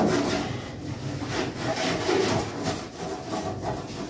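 Hand-scrubbing of a stainless-steel gas stovetop: repeated back-and-forth rubbing and scraping strokes on the metal top around a burner.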